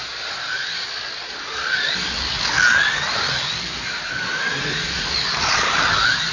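Pioneer slot cars, a '67 Camaro and a '68 Mustang, racing round a plastic track, their small electric motors whining and rising and falling in pitch about once a second as they speed up on the straights and ease off for the curves.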